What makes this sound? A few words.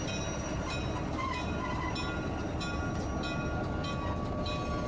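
train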